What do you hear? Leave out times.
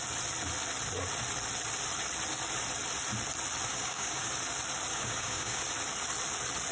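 Pork stir-fry sizzling steadily in a frying pan, with scattered knocks and scrapes of a wooden spoon against the pan as it is stirred.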